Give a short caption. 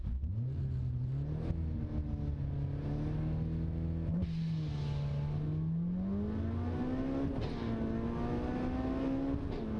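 A 1990s Honda Civic's four-cylinder engine at full-throttle acceleration. It revs up through the gears, and the pitch drops sharply at each upshift.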